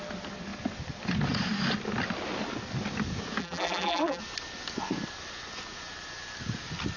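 A person's short, wavering cry, falling in pitch, about three and a half seconds in. Around it are scattered thumps and scuffs of wrestlers moving on a tarp-covered plywood ring.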